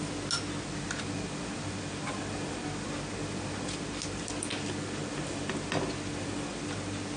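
A few small, sharp clicks and taps as plastic makeup tubes and crayons are handled over glass slime trays, with a short cluster of clicks near the middle. A steady low hum runs underneath.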